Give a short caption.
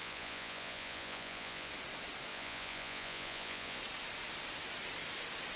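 Floodwater rushing in a fast torrent: a steady, loud hiss of running water that never lets up.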